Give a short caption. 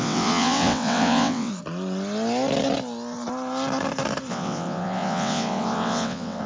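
Turbocharged race car engine revving hard while the car spins its tyres in donuts, its pitch dipping and climbing several times.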